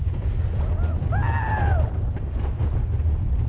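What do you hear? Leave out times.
Big Thunder Mountain Railroad mine-train roller coaster running along its track, a loud steady rumble with wind buffeting the microphone.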